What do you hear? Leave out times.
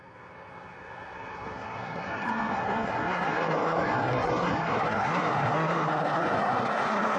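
Road traffic passing on a city street.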